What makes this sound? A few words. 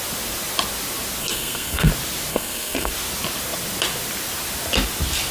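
trading cards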